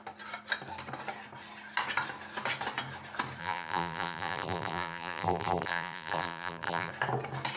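Wire whisk stirring thick semolina and milk batter in a steel bowl, its wires clicking and scraping against the metal in quick, irregular strokes that slacken briefly about half a second in.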